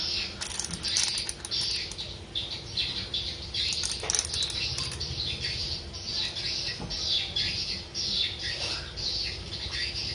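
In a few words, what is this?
bird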